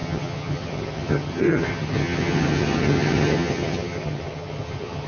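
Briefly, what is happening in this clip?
Steady wind noise on the microphone, with soft scraping of a small hand tool digging soil around the roots of a tree stump.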